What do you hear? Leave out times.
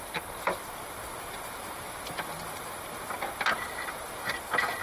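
Scattered metallic clicks, clinks and light scrapes of parts and tools being handled on an engine's cylinder head during reassembly.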